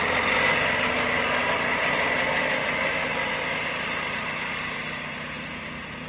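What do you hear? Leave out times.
Volvo FH 540 truck's diesel inline-six running under load as the tractor unit pulls away.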